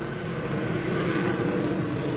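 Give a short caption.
Military jet flying high overhead: loud, steady jet engine noise.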